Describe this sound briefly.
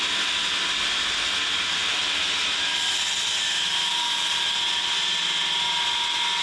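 Belt grinder running with a small steel knife blade pressed to the moving abrasive belt, grinding the bevel.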